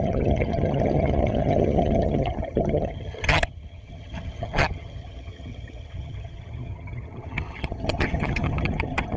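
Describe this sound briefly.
Scuba diver breathing through a regulator underwater.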